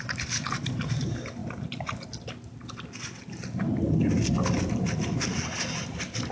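A dog eating from a plate, chewing and crunching moistened pretzel crumbs with many small clicks, with a louder low stretch about three and a half seconds in.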